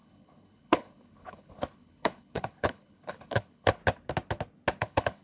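Fingers tapping on a Funko Pop cardboard box with a plastic window, giving sharp dry taps. A few spaced taps at first, then quickening into a rapid irregular run in the second half.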